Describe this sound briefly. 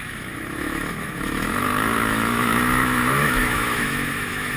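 Off-road dirt bike engine running under load, its pitch rising and falling with throttle and gear changes, heard from the rider's helmet.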